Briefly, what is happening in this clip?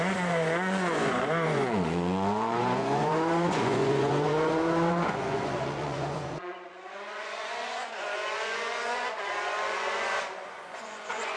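Rally car engines at full throttle, pitch climbing and dropping over and over as the drivers accelerate, shift gear and lift off for corners.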